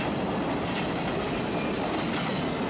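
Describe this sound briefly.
A mixed freight train's cars (boxcars, a covered hopper, tank cars) rolling steadily past at close range: a continuous rumble with the clickety-clack of wheels over the rail joints.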